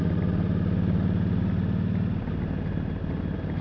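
Motorcycle engine running at road speed with wind noise, picked up by a camera on the chin of a full-face helmet. The engine note softens slightly about two and a half seconds in.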